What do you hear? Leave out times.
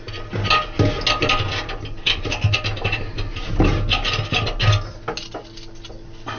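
Small metal bearing parts clinking, tapping and scraping against the hub and stainless drum back of a Fisher & Paykel dryer as they are handled and fitted, in scattered irregular knocks.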